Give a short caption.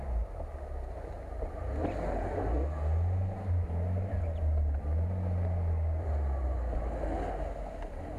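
Lada Niva's four-cylinder petrol engine revving up and down several times as the 4x4 crawls over a muddy, leaf-covered forest track, with tyres churning through the leaves.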